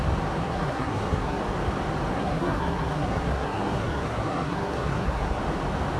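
Steady background noise, a low rumble with a hiss above it, unchanging and with no distinct events.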